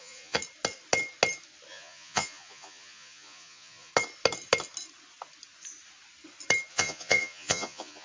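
Sharp clinks of a metal tool striking the inside of a dry coconut shell, in quick clusters of three to five with pauses between, as a hole is worked through the shell.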